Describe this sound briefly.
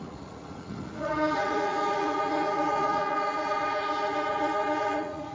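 KAI CC 203 diesel-electric locomotive approaching with a rising rumble.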